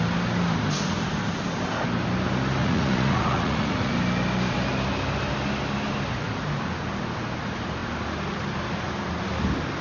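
Heavy vehicle engines running, their pitch rising and falling, over a steady noisy background. There is a sharp click about half a second in.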